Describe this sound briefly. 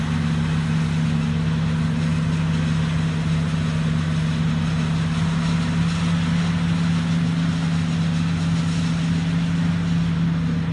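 John Deere 7750 self-propelled forage harvester and the tractor beside it running steadily under load while chopping maize, a continuous engine drone.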